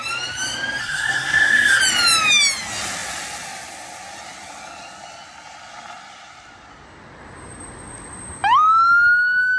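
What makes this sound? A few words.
siren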